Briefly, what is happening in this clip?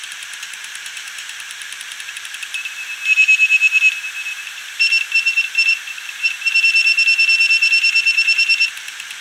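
Seagate Barracuda 7200.11 hard drive running with its cover off: a steady hiss from the spinning platters, broken by bursts of a high-pitched squealing tone.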